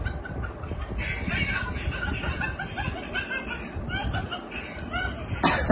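Laughing and snickering voices, then a sharp loud smack near the end: a wooden board slapped against a man's cheek.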